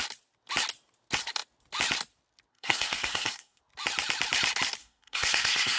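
M4-style airsoft rifle firing: four short bursts about half a second apart, then three longer full-auto bursts of about a second each, a fast, even rattle of shots.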